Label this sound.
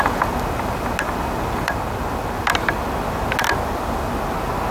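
clicks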